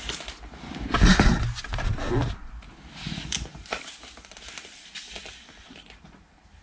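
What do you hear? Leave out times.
LP record sleeves being handled and shuffled: cardboard sleeves rustling and sliding against each other.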